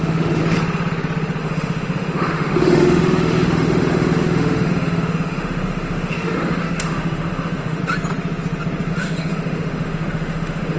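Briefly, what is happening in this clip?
Kart engine idling steadily.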